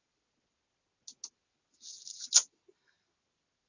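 A few faint clicks: two light ones, then a brief soft hiss ending in a sharper click.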